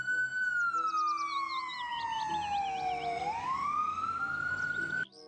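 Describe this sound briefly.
Ambulance siren wailing.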